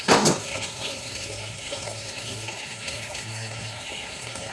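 Water streaming from the brass outlet fitting of an inline refrigerator water filter into a partly filled plastic bucket, at strong pressure, as the new filter is bled of air. A brief loud burst comes about a third of a second in.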